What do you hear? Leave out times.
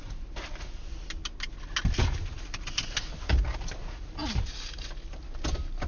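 Small metallic clicks and jangles of seatbelt buckle hardware and a purse chain being handled inside a car, over the steady low hum of the idling engine.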